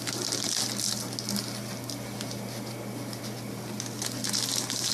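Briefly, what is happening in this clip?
Hands handling and pressing clumps of moss around hyacinth bulbs in a flower pot.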